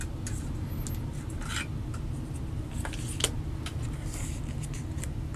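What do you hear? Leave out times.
Scattered light clicks and taps of keyboard parts being handled as a switch-loaded plate assembly is fitted into a CNC aluminium case, over a steady low hum.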